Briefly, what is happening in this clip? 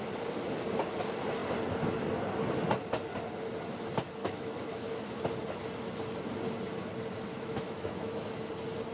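KiHa 40 diesel railcar running along the line: a steady engine and wheel drone with the clickety-clack of wheels over rail joints.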